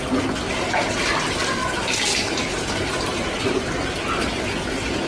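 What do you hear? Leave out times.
Water running steadily from a tap into a basin, with a few splashes as water is scooped up in cupped hands and splashed onto the face.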